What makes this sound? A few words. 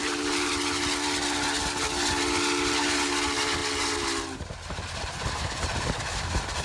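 steam whistle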